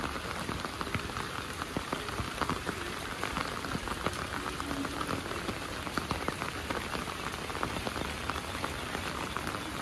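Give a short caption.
Steady rain falling, with many individual drops ticking sharply on nearby surfaces.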